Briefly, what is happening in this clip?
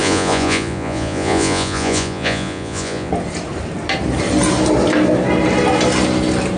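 Wooden spoon stirring and scraping a thick mix of beef liver and potatoes in an aluminium pressure cooker.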